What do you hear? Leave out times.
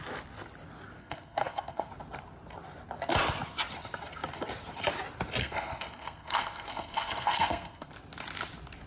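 A cardboard trading-card blaster box being torn open and its foil-wrapped card packs handled: irregular crinkling and tearing.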